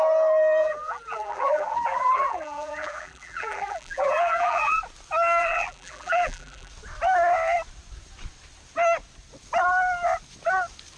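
A pack of beagles giving tongue as they run a rabbit's track: many voices bawling together at first, then separate bays following one another through the rest of the run.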